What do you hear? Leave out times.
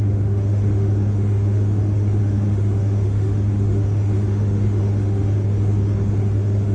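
Cabin noise of a Bombardier Q400 turboprop on approach with the landing gear down: the propellers' steady, loud low drone over a rushing hiss.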